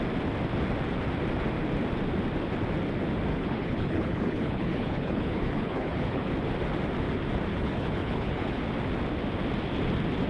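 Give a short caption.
Loud, steady wind rush over the microphone of a handlebar-mounted camera on a road bike moving at speed, mixed with road noise from the tyres on asphalt.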